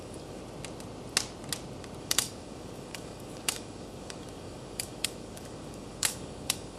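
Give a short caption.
Prayer beads clicking as they are fingered.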